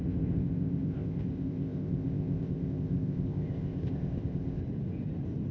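Steady cabin noise of a jet airliner on approach for landing: an even, loud rumble from the engines and airflow, heard from a window seat beside the wing-mounted engine.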